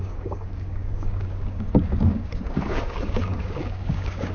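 Steady low hum of the boat, with water splashing from about three seconds in as a hooked fish thrashes at the surface beside the landing net.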